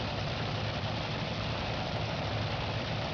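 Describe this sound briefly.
Supercharged 500-cubic-inch nitromethane-burning Top Fuel Hemi engine idling at the starting line, loud and steady, with no revving.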